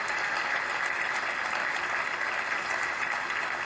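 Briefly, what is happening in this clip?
Ballpark crowd applauding steadily, for an injured player being helped off the field.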